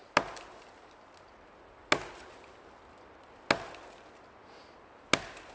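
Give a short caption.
An axe chopping into a fallen tree trunk.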